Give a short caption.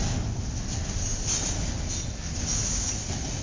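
Intermodal freight train cars (double-stack container cars and trailer flatcars) rolling past close by: a steady loud rumble and clatter of steel wheels on the rails.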